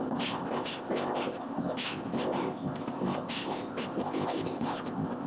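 Heavy forging machinery running while a punch is worked through a red-hot iron block: a steady mechanical din with short hissing bursts at uneven intervals, about every half second to a second.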